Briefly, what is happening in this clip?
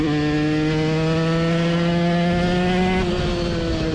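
KTM EXC 125 two-stroke single-cylinder engine running under load while ridden.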